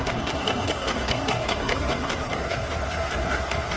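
A GM 5.3 V8 engine running with a sharp, even valvetrain tick, about five ticks a second, loudest on the passenger-side bank. The tick comes from a bent number 4 exhaust pushrod that has come off its rocker arm but is still pushing it slightly.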